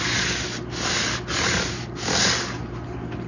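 A faint click, then four soft hissing swells of a hand rubbing over the back of a clear stamp held in a stamping platform, pressing the freshly inked stamp onto the card.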